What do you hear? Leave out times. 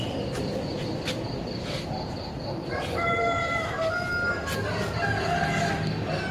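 A rooster crowing.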